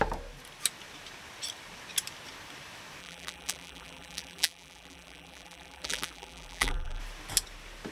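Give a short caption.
Irregular metallic clicks and clinks of camping gear being handled: the metal frame of a folding camp table and segmented metal tent poles being fitted together, with a few louder knocks. Under them runs a steady hiss of rain.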